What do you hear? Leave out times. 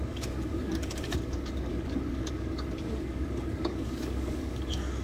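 Light clicks and taps of chopsticks and food being handled, scattered over a steady low hum.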